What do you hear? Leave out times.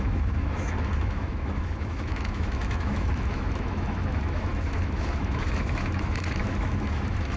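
Steady low rumble of a passenger train coach running at speed, its wheels on the rails heard from inside the car.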